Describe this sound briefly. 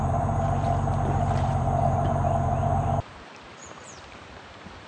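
Steady outdoor ambience over floodwater: a continuous drone with a low hum and a thin high-pitched tone.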